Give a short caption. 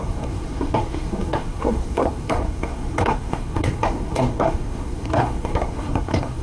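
Irregular sharp clicks and taps of a small screwdriver working the captive corner screws of an Intel NUC mini PC's bottom cover, with the case being handled between turns.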